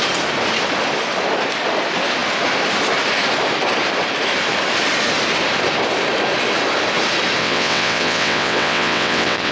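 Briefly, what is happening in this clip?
Freight cars of a slow mixed freight train rolling past, a steady rolling noise from the wheels on the rail, with many sharp clicks of the wheels over the track.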